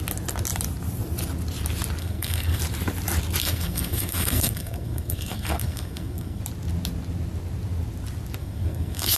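Clear plastic sleeves around large photo prints crinkling and rustling as the prints are handled and swapped, in scattered soft rustles that grow louder from about two to four and a half seconds in and again near the end.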